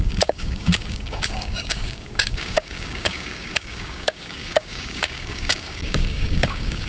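Wooden pestle pounding garlic and red chillies in a wooden mortar: steady, sharp knocks about two a second.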